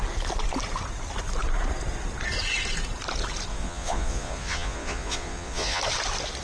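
Water sloshing and splashing with scattered small clicks as a hooked trout is brought in to the net.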